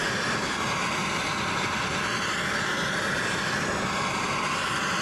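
Gas torch flame burning with a steady rushing roar as it heats the steel bearing bore of a rear axle housing, expanding it so that a chilled wheel bearing will press in.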